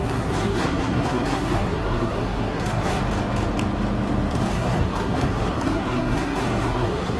Poznan, Grand Theater - vending machine
growling of a snacks vending machine (sony d50)